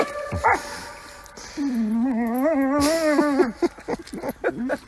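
Small spitz-type dog giving two sharp yips, then a long, wavering whine of about two seconds.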